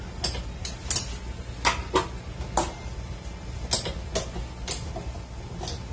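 Scattered light clicks and taps, about fifteen at irregular intervals, as the batter-coated flat beater of a stopped stand mixer is handled and taken off the tilted-up mixer head, over a faint steady hum.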